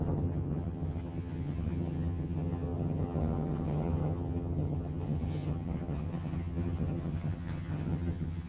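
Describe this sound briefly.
Steady wind rush on the microphone with the rumble of a snowboard sliding fast over the piste snow.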